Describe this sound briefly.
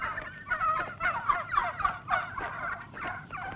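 A flock of domestic white turkeys gobbling, in rapid repeated calls that run on with little pause.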